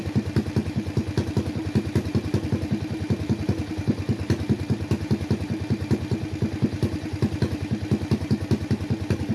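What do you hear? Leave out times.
Yamada 18 hp single-cylinder engine, built up with a 100 mm piston and a 42 mm carburettor, running at a steady speed with fast, even firing pulses.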